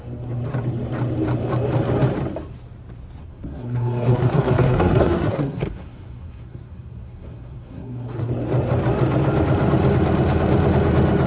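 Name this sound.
sewing machine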